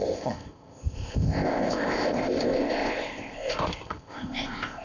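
Sheet lead being cut and handled on scaffold boards: a knife drawn along the sheet, then the lead sliding and flexing with a scraping rustle, with a couple of sharp knocks.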